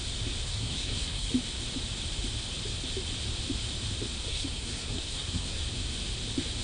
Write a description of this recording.
Contact microphone on a log in water near waterfall. AKG c411, MixPreII